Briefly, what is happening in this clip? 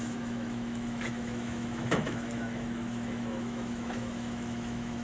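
Steady low machine hum.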